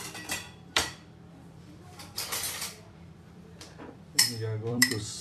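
Stainless steel cookware and utensils clinking and clattering: a run of sharp knocks, a short scrape about two and a half seconds in, and the loudest knock near the end.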